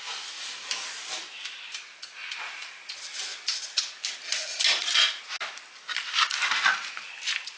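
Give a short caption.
Kitchen work noises: scattered light clicks, taps and short scraping swishes of a brush and utensils against a roasting pan as glaze is brushed onto ribs.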